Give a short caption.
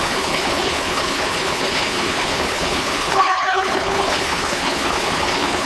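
Passenger train heard from inside the carriage as it rolls slowly along a station platform, a steady running rumble with humming tones.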